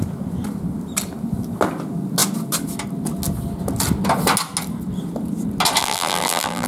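Footsteps and scattered sharp clicks and taps from a handheld camera being carried while walking, over a steady low hum. A hissy rustle comes in about five and a half seconds in and lasts over a second.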